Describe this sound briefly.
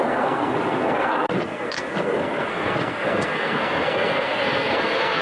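Jet fighter flying a display overhead.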